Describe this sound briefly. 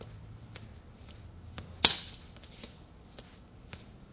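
Hands and forearms slapping and brushing together in a Wing Chun bil gee hand drill of slaps, grabs and chops.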